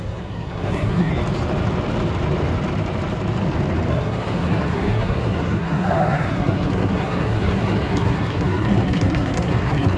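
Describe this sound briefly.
Automatic car wash running over a car, heard from inside the cabin: a steady, loud rush of water jets and wash machinery against the glass roof and body.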